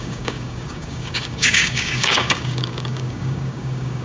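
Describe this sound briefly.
Pages of a paper booklet being leafed through: faint paper rustles and small clicks.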